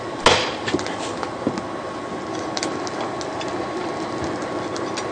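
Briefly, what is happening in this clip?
Hand hammer striking hot steel on a small steel anvil, forging a wrench into a knife blank.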